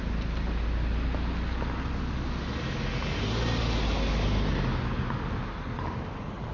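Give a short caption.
Road traffic: several cars passing one after another, engine and tyre noise swelling and fading.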